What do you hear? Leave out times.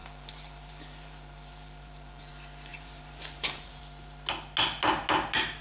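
Small ball-pein hammer tapping on pliers held against the split pin in a tractor front-hub castle nut, bending the pin's legs over. Sharp, ringing metal-on-metal taps: one or two lone taps early.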